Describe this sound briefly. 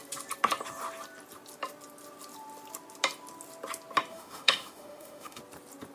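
Wooden spoon stirring diced chicken and pesto in a fry pan, scraping and tapping irregularly against the pan, with a few sharper knocks.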